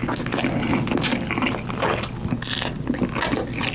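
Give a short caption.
Close-miked eating sounds: biting into and chewing a galbi-sauce glazed grilled chicken drumstick, a steady run of many small mouth clicks and smacks.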